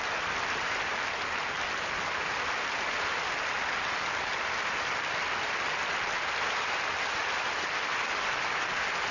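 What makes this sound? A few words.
audience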